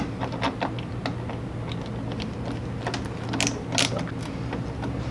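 Hand screwdriver with a quarter-inch bit driving coarse-threaded screws into plastic, a run of small irregular clicks and ticks with a few sharper ones about three and a half seconds in.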